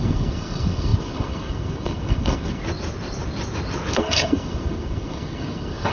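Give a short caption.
A small knife slicing a raw potato over a plastic cutting board, with three sharp taps of the blade or the falling slices on the board.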